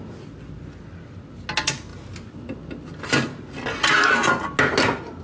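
Welded steel bracket and locking-pliers clamp being handled on a metal bench: several sharp metallic clanks from about one and a half seconds in, with a short scraping rattle about three and a half seconds in that is the loudest part.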